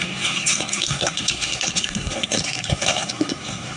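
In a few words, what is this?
footsteps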